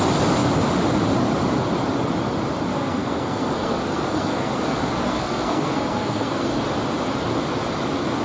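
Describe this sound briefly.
Ocean surf.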